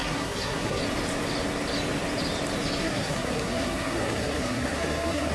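Steady mechanical hum of industrial plant machinery, a constant low drone with a held tone that does not rise or fall. Faint short bird chirps sound above it.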